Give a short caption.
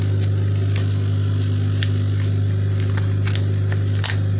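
Steady low hum of a hot-air rework blower left running, with scattered scratching and small clicks as a plastic card is worked under a tablet's touchscreen glass, parting the heat-softened adhesive.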